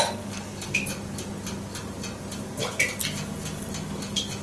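Someone chewing a bite of muffin, with a few short, soft mouth clicks and smacks, over a steady low hum.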